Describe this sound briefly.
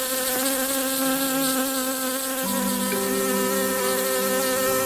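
Paper wasps buzzing around their nest: a steady, slightly wavering wing hum with several tones at once.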